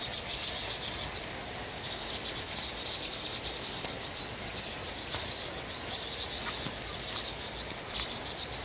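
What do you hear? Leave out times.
A group of vinous-throated parrotbills giving high, fast, buzzy chattering alarm calls in repeated bursts with short breaks. These are distress calls at a Eurasian jay attacking them, which the observer takes for the jay preying on their young.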